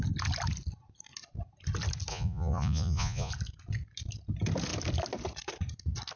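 Water sloshing and splashing beside a small outrigger boat, with scattered short knocks and splashes as a fish is hauled up on a handline and swung over the water, dripping.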